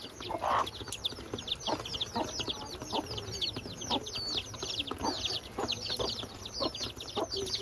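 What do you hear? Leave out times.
A brood of domestic chicks peeping.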